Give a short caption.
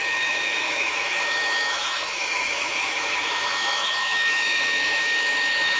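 Hand-held hair dryer running steadily, blowing air to spread acrylic paint across a canvas. A constant high whine rides over the rush of air.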